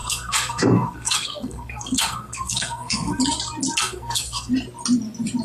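Close, wet chewing and lip-smacking from people eating by hand, a run of short irregular smacks and clicks.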